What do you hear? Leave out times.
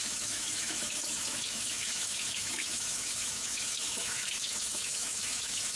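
Kitchen tap running steadily, its stream splashing over a small circuit board held in the hands and down into the sink.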